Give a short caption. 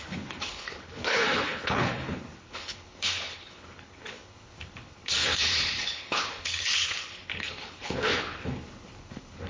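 Socket wrench working on the bolts of a Polaris Sportsman 500 engine during reassembly: irregular ratchet clicks and metal tool clanks, with a few sharper knocks.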